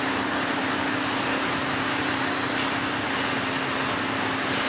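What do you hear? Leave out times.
Heller four-roll CNC plate rolling machine running as it rolls a metal plate.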